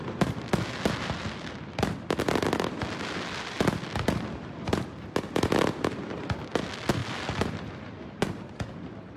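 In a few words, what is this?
fireworks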